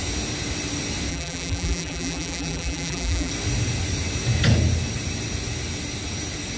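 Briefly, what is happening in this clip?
Steady roar of building ventilation and air-handling equipment.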